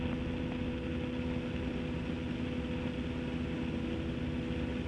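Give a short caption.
Motorcycle engine running steadily while riding, with wind and road noise.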